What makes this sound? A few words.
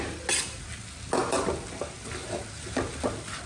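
wok stir-fry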